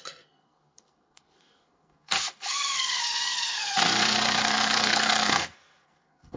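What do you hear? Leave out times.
Cordless drill running screws into a wooden boardwalk's hinge.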